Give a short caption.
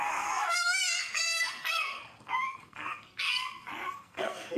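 A dog whining and yipping.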